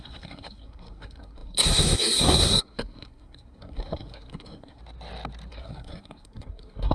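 Small scrapes and knocks of a hand clearing wood shavings out of a hollowed ash vessel on a stopped lathe. About one and a half seconds in, a loud hissing rush lasts about a second, and there is a short thump near the end.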